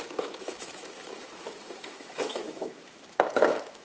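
Hands handling an open cardboard board-game box and the paper inside: small scratches, taps and rustles of cardboard and paper, with a louder paper rustle about three seconds in.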